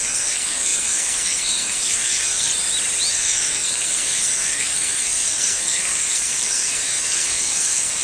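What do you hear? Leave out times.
Rural summer-morning ambience: a steady high insect drone with a pulsing insect trill above it, and scattered small bird chirps.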